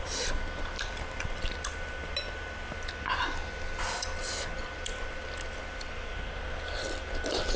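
Close-miked eating: chewing and biting meat off a beef rib bone, with many small wet mouth clicks and two louder mouth noises about three and a half and seven and a half seconds in.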